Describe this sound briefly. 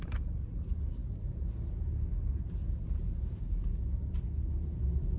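Steady low rumble of a car moving slowly in stop-and-go traffic, its engine and road noise heard from inside the cabin.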